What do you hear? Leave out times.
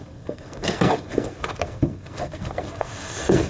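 Cardboard boxes being handled: a box of welding accessories is lifted out, set down on a steel workbench and opened, with scattered knocks, cardboard scrapes and rustling.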